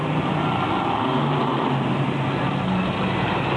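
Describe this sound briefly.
Monster truck engine running at a fairly steady, moderate pace as the truck drives across the arena floor, its note rising and falling only slightly.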